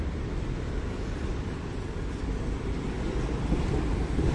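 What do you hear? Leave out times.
City street ambience.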